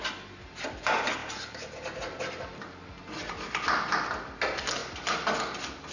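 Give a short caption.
Hand scraper scraping chemically softened paint off a steel car-body pillar: several drawn-out scraping strokes with small clicks and knocks of the blade against the metal in between.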